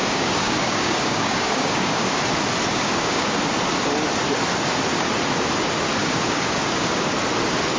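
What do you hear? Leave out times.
Whitewater rapid pouring over a rock ledge: a loud, steady rush of churning river water.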